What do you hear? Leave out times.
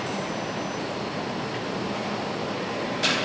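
Steady machinery noise of a motorcycle assembly hall, with a low hum and a few sharp metallic clicks and knocks.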